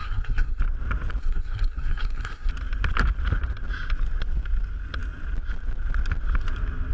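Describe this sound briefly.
Mountain bike rolling fast down a rough, rocky trail, heard through a helmet-mounted action camera. Wind rumbles on the microphone over a steady rattle of the bike, with many small knocks and clicks from stones and the chain.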